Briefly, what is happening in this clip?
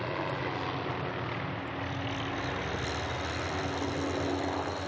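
Small helicopter in flight carrying a lime-spreader bucket on a sling, its rotor and engine running steadily.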